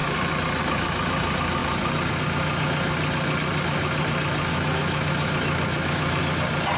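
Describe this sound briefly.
Diesel engine of a JCB 3DX backhoe loader idling steadily.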